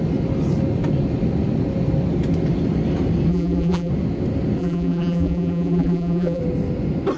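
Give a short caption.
Airliner cabin noise while taxiing: the jet engines run steadily, with loud rumble from the wheels rolling on the pavement and occasional knocks.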